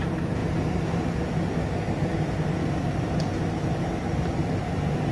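Steady low machine hum with a rumble under it, running evenly throughout.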